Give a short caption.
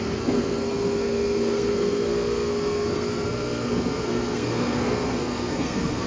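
Running sound of a Meitetsu 6000-series first-batch train with resistance control: a steady traction-motor hum that rises slowly in pitch as the train gathers speed.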